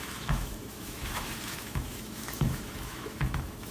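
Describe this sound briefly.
Gloved hands mixing boiled potato chunks with chopped herbs and spices in a stainless steel bowl.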